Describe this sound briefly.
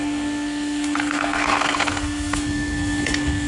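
Numatic tub vacuum cleaner running with a steady hum while its floor head is pushed over grass and dry ground.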